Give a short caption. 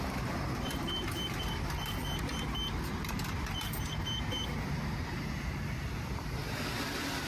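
Self-serve car wash pay station beeping as it is paid and set.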